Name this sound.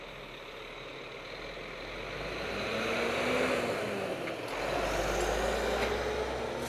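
truck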